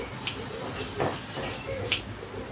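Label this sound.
scissors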